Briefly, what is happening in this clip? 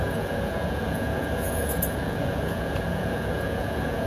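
Gas burner running with a steady rushing noise, lit to heat small steel parts for bluing. A few faint, light clicks now and then.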